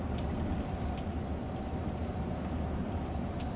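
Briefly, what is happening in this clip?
Cabin noise of a moving tour coach: a steady drone of engine and tyres on the road, with a faint constant whine and a few light clicks or rattles.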